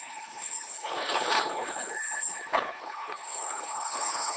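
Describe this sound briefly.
Electric skateboard riding: the motors whine steadily at a high pitch over the rumble of the wheels on the road.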